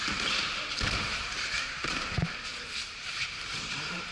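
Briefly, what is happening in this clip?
Bodies hitting gym mats during ju-jitsu throws and grappling: several dull thuds and slaps.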